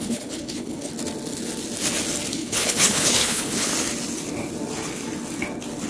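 Thin plastic food-prep glove and plastic cups rustling and crinkling as they are handled, in a few soft bursts around the middle, with a light click near the end.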